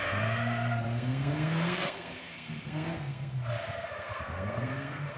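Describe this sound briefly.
Autotest car's engine revving hard in short bursts, the pitch climbing.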